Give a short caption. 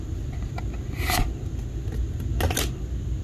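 Pokémon trading cards being flipped through one at a time.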